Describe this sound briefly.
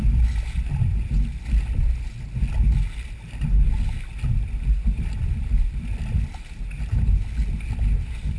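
Dragon boat under paddle.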